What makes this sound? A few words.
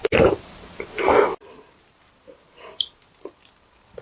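drinking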